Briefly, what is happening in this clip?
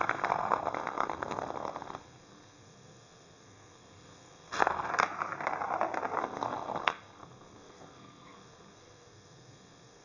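Ball rattling around inside a plastic circular cat track toy as a kitten bats it.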